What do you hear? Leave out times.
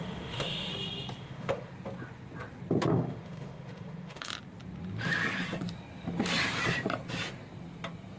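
A screwdriver working on the metal case of a car-style stereo amplifier, with scattered knocks and clunks as the unit is handled and turned around.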